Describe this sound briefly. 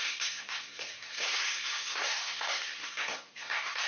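Plastic bubble-wrap packaging crinkling and crackling as it is pulled off a product by hand, in several rustling bursts.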